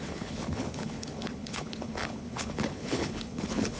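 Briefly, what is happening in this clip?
Hand rummaging through a drawer full of foam squishy toys: faint rustling with a few scattered light clicks and taps.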